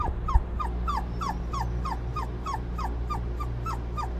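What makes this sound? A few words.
puppy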